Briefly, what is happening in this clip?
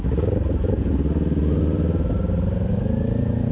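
Green Kawasaki sport bike's engine heard from the rider's seat.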